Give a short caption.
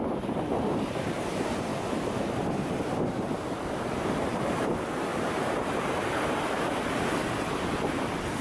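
Steady rush of wind buffeting the microphone, mixed with the wash of ocean surf.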